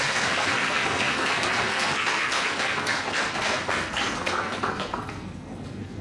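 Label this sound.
applause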